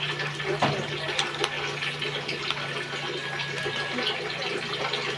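A steady rushing, water-like noise with a low hum under it, and small scattered clicks and cracks of crab shell being picked apart by hand.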